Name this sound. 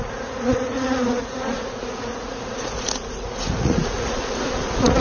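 honeybees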